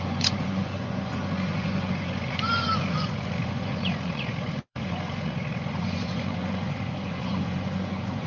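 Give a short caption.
Mahindra tractor's diesel engine working a field with a cultivator, heard at a distance as a steady low drone.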